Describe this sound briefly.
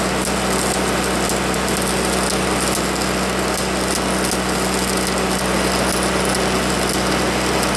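Stick welding arc burning steadily, a continuous frying crackle as the electrode runs a bead on the truck frame bracket, over a low steady hum.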